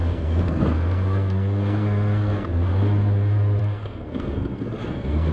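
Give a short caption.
Small scooter engine at hard throttle off-road, its revs dropping off and climbing again several times as the rider backs off and opens up.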